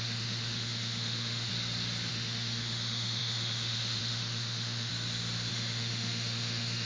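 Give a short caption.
Airliner cabin noise: a steady engine drone with a strong low hum and a hiss of rushing air.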